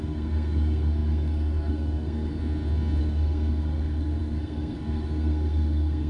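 Inside the cabin of a Boeing 737-700 climbing after takeoff: a steady low rumble from its CFM56-7B turbofan engines at climb power, with a thin steady whine over it.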